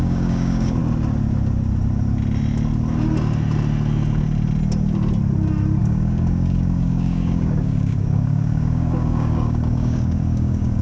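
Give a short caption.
Off-road vehicle engine running under changing throttle, its pitch rising and falling again and again.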